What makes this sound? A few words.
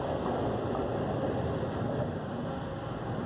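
train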